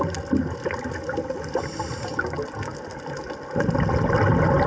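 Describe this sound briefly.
Underwater water noise.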